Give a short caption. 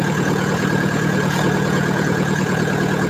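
Excavator's diesel engine idling steadily, with a few faint clicks.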